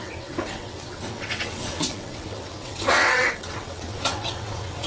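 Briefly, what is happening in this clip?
A pet crow knocks a plastic cup lid about against its wire cage, giving a run of light clicks, taps and rattles.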